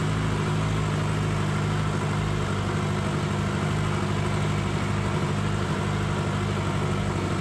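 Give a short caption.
Farm tractor engine running at a steady low speed as the tractor drives across a field.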